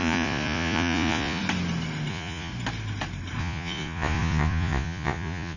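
Repeated sharp slaps and taps, about two a second at uneven spacing, as a hand beats the Case 851EX backhoe's dirty cylindrical air filter element to knock the dust out. An engine drones steadily underneath, and the sound cuts off suddenly near the end.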